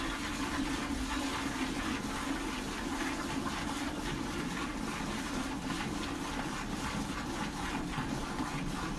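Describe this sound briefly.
Hand milking.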